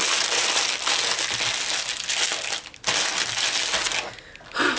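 Plastic packaging crinkling as a strip of small plastic bags of resin diamond-painting drills is handled. It comes in spells, with short pauses about three seconds in and again after about four seconds.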